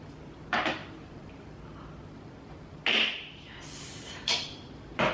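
Adjustable bed table being handled and its top tilted: four sharp knocks and clicks, the loudest about two and a half seconds in with a short scraping rustle after it.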